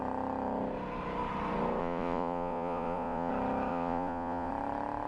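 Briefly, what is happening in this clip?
Ford Mustang engine heard from inside the cabin, accelerating hard on a track lap and rising in pitch through the revs.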